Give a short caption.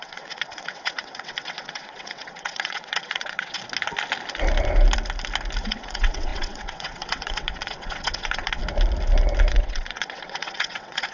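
Underwater sound picked up by a submerged camera: a dense, constant crackle of fine clicks, with low rumbles swelling up a few times.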